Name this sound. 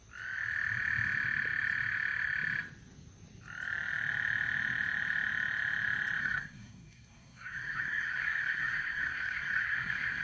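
frog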